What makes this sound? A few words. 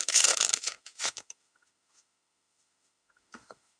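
card pack wrapper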